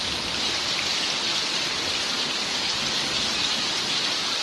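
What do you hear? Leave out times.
Heavy rain falling steadily, a dense even hiss of drops.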